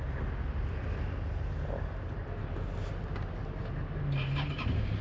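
Suzuki V-Strom DL650's 645 cc V-twin engine idling with the bike standing still, fading in at the start, with a short change in tone about four and a half seconds in.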